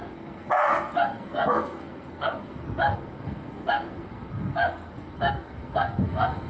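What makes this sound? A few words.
dog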